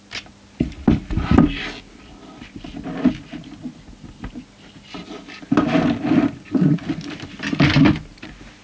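Handling noise close to the microphone: cloth rustling and several sharp knocks as the camera is moved and reframed, after a faint steady hum that stops about half a second in.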